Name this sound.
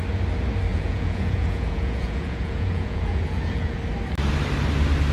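rumble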